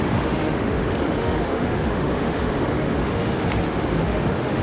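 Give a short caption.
Shallow river water rushing steadily over boulders, with a couple of brief splashes as someone wades in.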